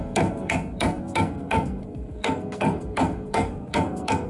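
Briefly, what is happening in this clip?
Dust cap being tapped onto the front wheel hub of a 1989 Dodge D100.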